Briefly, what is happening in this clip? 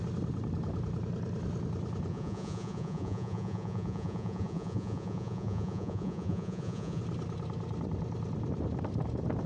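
Fishing boat's engine running steadily at an even speed while under way.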